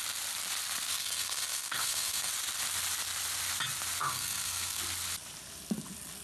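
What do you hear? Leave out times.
Pickled sour pork in a rice-meal coating frying in oil in a large iron wok, sizzling loudly, with a metal spatula scraping and knocking against the wok as it is stirred.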